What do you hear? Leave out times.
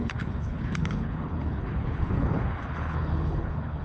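An engine running with a low, pitched hum that strengthens and eases off, with scattered sharp clicks.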